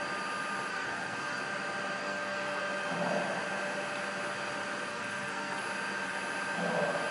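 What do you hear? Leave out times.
A CNC router running a cutting program: a steady high motor whine from the spindle.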